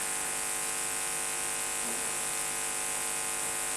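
Steady electrical buzz with a constant high hiss: mains hum from the hall's sound system, with no speech over it.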